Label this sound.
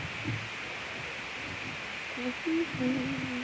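voice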